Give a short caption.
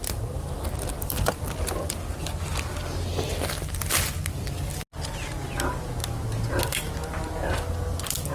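Dry dead branches being snapped and pulled from a brush pile.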